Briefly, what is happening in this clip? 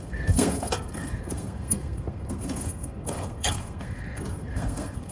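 Metal clanks and clinks from tending a small steel tent wood stove: its door and a metal poker and tongs knock against the stove and a steel tray.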